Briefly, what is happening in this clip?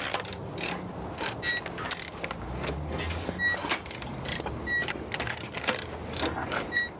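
Torque wrench ratcheting and clicking on the cylinder-head stud nuts of an AMG M156 6.2-litre V8 as they are pulled to 110 newton-metres.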